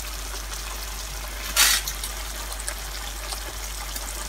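Tomato sauce simmering in a frying pan, a faint steady bubbling, with one brief wet splat about two seconds in as a handful of cooked spaghetti drops into it.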